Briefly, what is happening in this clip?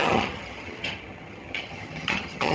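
Wardrobe furniture being handled: a few scattered knocks and clicks.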